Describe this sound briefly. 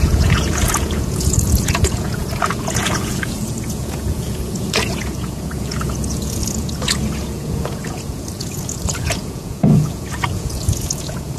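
Canoe paddling on calm water.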